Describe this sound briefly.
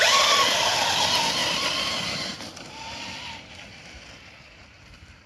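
Traxxas Slash 4x4 RC truck running on a 3S LiPo battery: its electric motor whining under throttle over the crunch of tyres on gravel.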